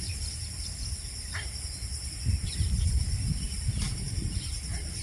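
Steady, high-pitched insect chorus over a low rumble, with a few faint, short bird calls.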